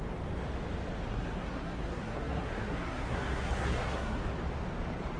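City street traffic noise: a steady, deep rumble of passing vehicles that swells louder for about a second around four seconds in.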